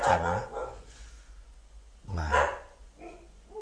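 A dog barking a few times in the background, between a man's words.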